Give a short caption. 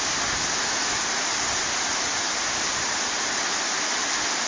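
Waterfall: water pouring and cascading over rocky ledges in a steady, unbroken rush.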